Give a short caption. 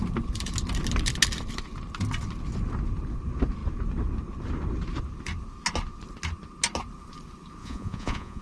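Plastic ramen noodle packet crinkling and dry noodles crumbling into a pot.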